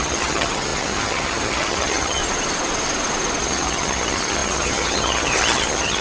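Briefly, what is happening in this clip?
Near-quiet outdoor ambience: a steady, high-pitched insect buzz.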